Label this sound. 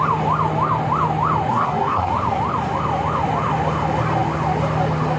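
siren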